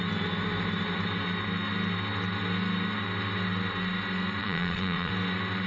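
Motors and propellers of a DJI Phantom II quadcopter holding a steady, even drone while hovering, heard from the GoPro mounted on it.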